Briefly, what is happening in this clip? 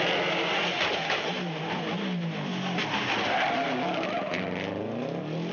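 Subaru Impreza rally car's turbocharged flat-four engine driven flat out. The revs climb and drop repeatedly through gear changes and corners, with short sharp cracks in between and tyres skidding on the road surface.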